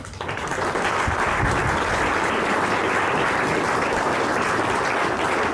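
Audience applauding. The clapping builds up about half a second in and then holds steady.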